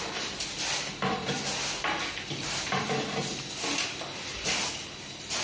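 Light, irregular knocks and scrapes of something being handled, about one a second, over a faint steady hiss.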